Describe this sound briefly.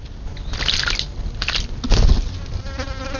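Casaca-de-couro (Caatinga cacholote) bathing in a shallow water basin, splashing and fluttering its wings in several short bursts.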